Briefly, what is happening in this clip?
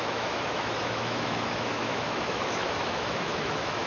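Steady rushing of a river running high and swollen with floodwater.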